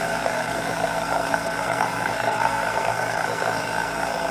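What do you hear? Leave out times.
A boat engine running at idle, steady and even.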